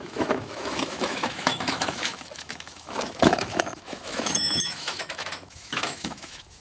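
Metal and plastic parts of a steering-wheel quick-release kit clattering and clinking as they are dumped out and handled on a car's hood, with a heavier knock near the middle and a short ringing metal clink soon after.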